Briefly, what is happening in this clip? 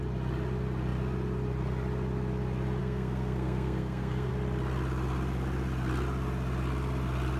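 Diesel engines running steadily during a rope tow of a stuck truck by an HMT 6522 tractor.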